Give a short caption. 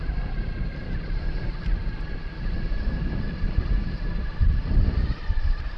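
Riding an e-bike at speed: wind buffets the microphone over a low road rumble.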